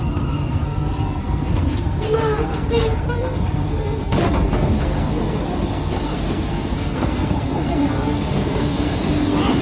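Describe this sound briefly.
Metro train car coming to a stop.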